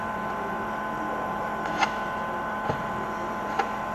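Steady electrical mains hum, with three faint clicks: about two seconds in, about three seconds in, and near the end.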